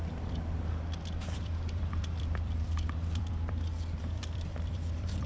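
Footsteps walking on a paved sidewalk, heard as many irregular clicks and scuffs over a steady low hum.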